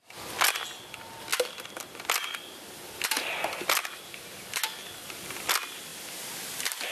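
Blaze Storm toy foam-dart pistol being fired at targets: a string of sharp snapping clicks, roughly one a second, over a steady outdoor hiss.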